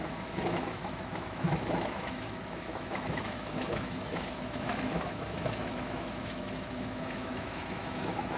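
Plastic-processing machinery running loud, with a steady hum under irregular rattling and clattering knocks. It starts and stops abruptly.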